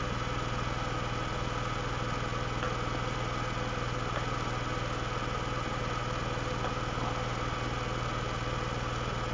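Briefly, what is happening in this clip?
A steady hum made of several constant tones, unchanging, with a few faint ticks scattered through it.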